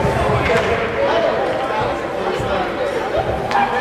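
Voices of people talking in an indoor ice rink, with one sharp knock near the end.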